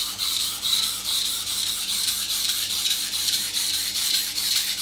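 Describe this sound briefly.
Kitchen knife being sharpened on a wet 400-grit water stone: the steel blade scrapes back and forth over the stone in rapid strokes.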